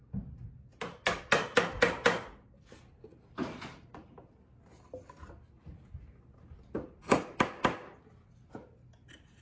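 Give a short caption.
Wooden mallet striking a chisel to chop into a drawer part, in short groups of sharp knocks.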